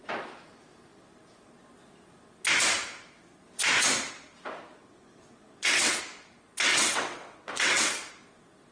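Staple gun driving staples through convertible-top fabric, six sharp shots about a second apart, each a crack that trails off quickly. Two fainter clicks come just before the first shot.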